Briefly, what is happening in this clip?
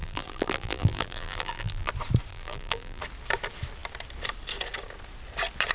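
Irregular clicks, snaps and knocks of a plastic trail camera's housing being unlatched, swung open and handled on its tree strap.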